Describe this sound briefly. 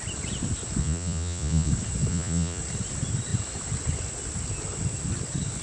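Forest ambience: a steady high-pitched insect drone.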